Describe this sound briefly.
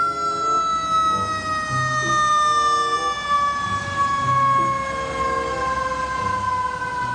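Fire truck siren, a Seagrave tiller ladder truck's, holding one long tone that slowly falls in pitch.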